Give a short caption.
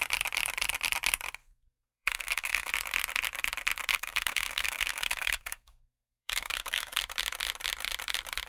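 Fast typing on a MOD007 mechanical keyboard with CIY Asura Pre Advanced tactile switches and double-shot ABS keycaps.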